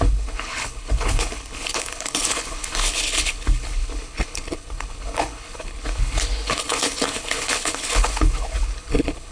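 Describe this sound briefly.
Shrink-wrap crinkling and tearing as sealed cardboard boxes of trading cards are unwrapped and opened, with the boxes handled on a table: a run of scattered small knocks and clicks.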